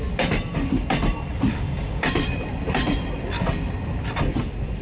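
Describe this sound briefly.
Passenger train coaches rolling past on steel wheels: a steady low rumble with sharp clanks as the wheels cross rail joints at uneven intervals, and a faint high wheel squeal now and then.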